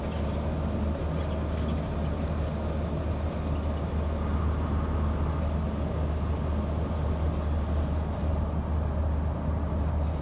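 Steady low road and engine rumble heard from inside a moving vehicle, even and unbroken throughout.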